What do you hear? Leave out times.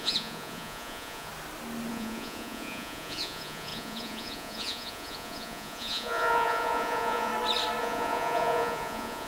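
An approaching Indian Railways WDP4 (EMD GT46PAC) diesel-electric locomotive: a faint, low pulsing engine hum throughout.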